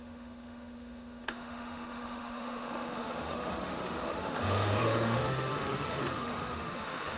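Countertop blender motor running, churning a thick corn bread batter of whole corn kernels, eggs, condensed milk and flour in a glass jar. There is a click about one and a half seconds in, and the churning grows louder to a peak around the middle.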